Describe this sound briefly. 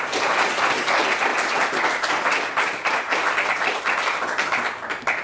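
Audience applauding.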